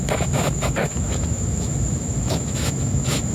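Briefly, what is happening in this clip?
Night ambience: a steady high insect trill over a low hum, with scattered sharp clicks and pops.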